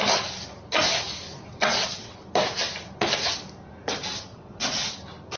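Plastic litter scoop raking and scraping through granular clumping cat litter in a plastic litter box, about eight quick strokes with a gritty rush at each stroke, heaping litter over a wet spot so it clumps.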